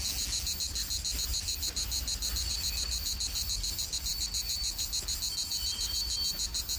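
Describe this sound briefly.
A steady, fast-pulsing chorus of cicadas.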